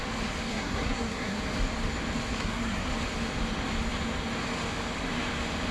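A jet ski running steadily at speed: a constant engine drone mixed with wind on the microphone and the rush of water under the hull.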